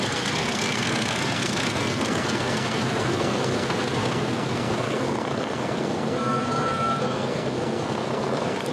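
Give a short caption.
Boeing B-29 Superfortress taxiing on its two inboard radial engines, its outboard engines shut down, giving a steady loud propeller and engine drone.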